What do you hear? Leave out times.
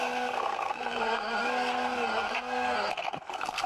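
DJI Phantom quadcopter's motors spinning up to full power while the drone is snagged in a tree, the propellers clattering against leaves and twigs as it is flown free. The motor whine shifts up and down in pitch with many sharp clicks.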